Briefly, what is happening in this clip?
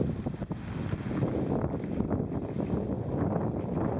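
Wind rushing over the microphone of a camera carried by a skier moving downhill.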